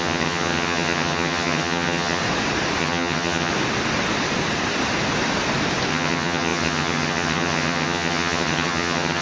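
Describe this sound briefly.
Whitewater of a wide, low river waterfall pouring over its lip, a steady, even rush of noise.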